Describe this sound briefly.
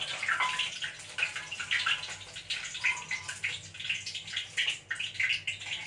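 Banana fritters deep-frying in hot oil in a wok: a steady sizzle with frequent small crackles.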